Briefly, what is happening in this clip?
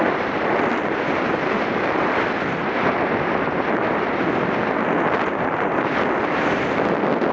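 Steady rushing wind noise on the camera microphone, mixed with the hiss of a snowboard sliding through powder snow, swelling and easing slightly as the rider turns.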